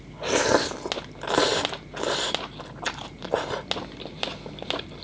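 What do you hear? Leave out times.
Close-miked eating of noodle soup with raw vegetables: steady chewing and crunching with many small clicks.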